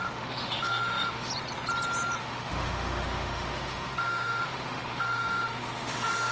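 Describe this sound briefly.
Truck engine running.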